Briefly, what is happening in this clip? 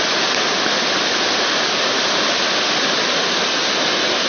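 A tall waterfall plunging down a cliff face into a rocky pool, heard as a steady rush of falling water.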